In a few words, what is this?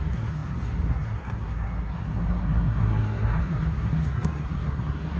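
car engine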